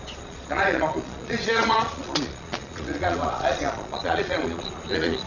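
Men's voices talking off and on, with crickets chirping in a steady run of short high pips in the background.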